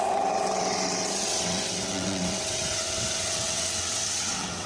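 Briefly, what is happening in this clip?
Kränzle Profi 175 TS T electric pressure washer running: the pump motor hums under a steady hiss of water from the Dirtkiller rotary-nozzle lance.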